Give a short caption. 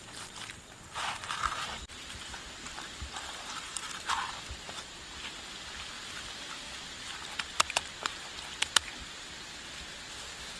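Hands kneading and squeezing raw pork pieces in a wet chili marinade in a pan: soft wet squelches and smacks.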